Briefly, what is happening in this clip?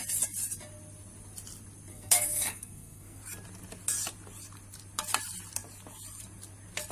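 A metal spoon stirring stew in a steel pot, clinking and scraping against the pot's sides and bottom at irregular intervals.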